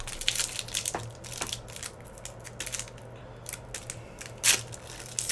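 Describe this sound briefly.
Shiny foil wrapper of an Upper Deck Artifacts hockey hobby pack crinkling and tearing in several short bursts as the pack is opened and handled.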